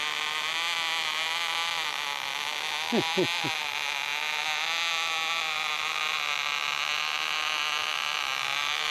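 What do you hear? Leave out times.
Vintage OK Cub .049 two-stroke glow engine on a radio-control glider, buzzing in flight.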